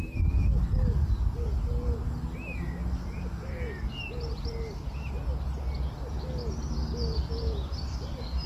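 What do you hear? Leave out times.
Birds calling.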